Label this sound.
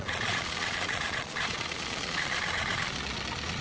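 camera shutter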